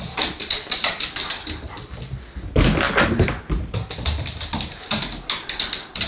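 A German Shepherd's claws clattering on a wooden floor in quick runs of clicks as she scrambles about, with a louder scuffle about three seconds in.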